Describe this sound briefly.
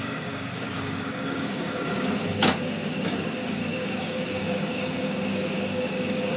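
Electric motor of a ceiling-fan coil winding machine running with a steady hum.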